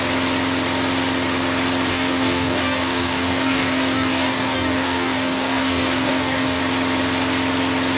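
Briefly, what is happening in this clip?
Small push lawn mower engine running steadily at an even speed, its crankcase lubricated with car wax instead of oil.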